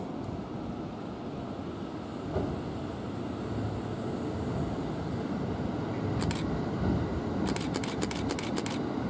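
Limited express Thunderbird electric train pulling out, a low rumble of motors and wheels that grows as the rear cars pass. One sharp click, then a quick run of clicks near the end as the wheels run over the track.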